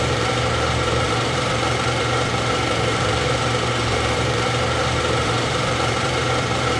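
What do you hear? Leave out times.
A machine running at a constant speed: a steady, unchanging hum with fixed tones and no revving.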